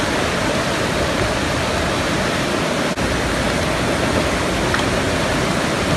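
Whitewater river rapids rushing steadily, an even wash of water noise with a momentary break about three seconds in.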